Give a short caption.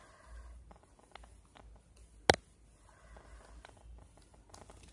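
Stiff plastic basket wire rustling and scraping as the strands are pulled and knotted by hand.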